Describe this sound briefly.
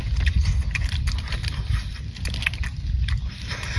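Close chewing and crunching of raw shrimp and raw cabbage leaves by two people: a dense, irregular run of crisp crunches and small wet clicks, with several louder crunches.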